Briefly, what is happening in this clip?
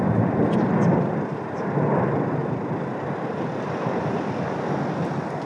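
The continuous noise of the erupting Cumbre Vieja volcano.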